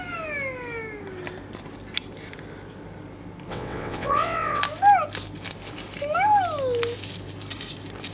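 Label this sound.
human voice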